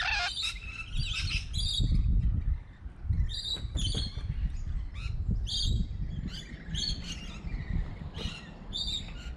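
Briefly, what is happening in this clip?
Rainbow lorikeets calling, with many short, shrill chirps and squawks in quick succession.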